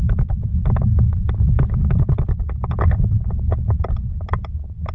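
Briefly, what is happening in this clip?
Vehicle driven fast over a rough, rocky dirt track, heard from inside the cabin: a constant low rumble of engine and tyres, with frequent sharp knocks and rattles as it jolts over the bumps.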